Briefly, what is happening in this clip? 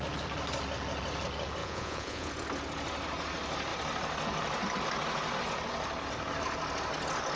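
John Deere 4240's six-cylinder turbocharged diesel engine running cold after an unassisted cold start near freezing, with no block heater, starting fluid or glow plugs.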